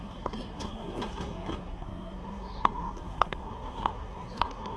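Footsteps of boots on asphalt, a short sharp click at each step, about one step every half second or so.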